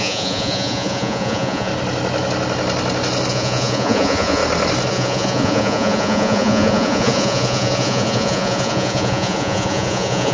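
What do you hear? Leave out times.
Case 580 Construction King tractor-loader engine idling steadily.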